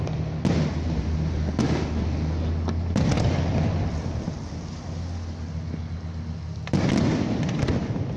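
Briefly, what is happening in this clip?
Fireworks display.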